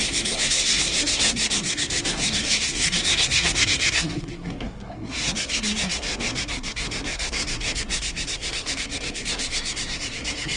Handyman is cleaning the rust from the kiosk (jaak sova)